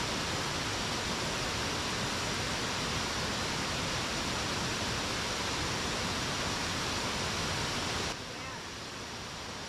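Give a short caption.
Waterfall rushing steadily over rock ledges, a continuous hiss of falling water.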